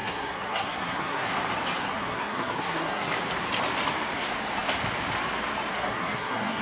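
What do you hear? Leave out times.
Steady city street traffic.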